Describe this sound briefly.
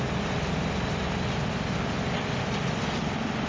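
Steady, continuous din of a large electric-motor wood chipper running for palm wood, mixed with the diesel engine of a tracked excavator working beside it.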